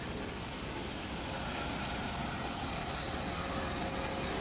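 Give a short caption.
Bulleid West Country class steam locomotive 34027 Taw Valley hissing steam steadily.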